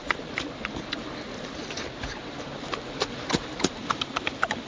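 Close-up eating sounds of raw tomatoes being chewed: irregular wet smacks and clicks of lips and mouth, several a second.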